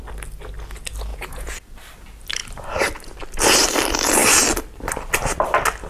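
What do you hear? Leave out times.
Close-up eating sounds of fried chicken: crunchy bites and chewing in irregular clicks, with a few louder crunches.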